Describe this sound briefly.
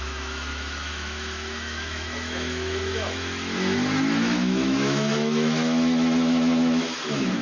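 Honda CBF125's single-cylinder engine run on a rolling-road dyno.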